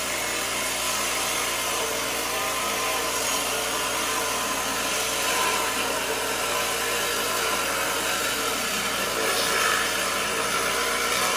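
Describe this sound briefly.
Angle grinder with a cut-off disc cutting through diamond plate, a steady loud grinding.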